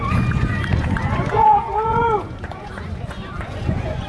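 Several high-pitched excited voices shouting and cheering at once in celebration of a win, with two long drawn-out calls the loudest about halfway through before the cheering eases off.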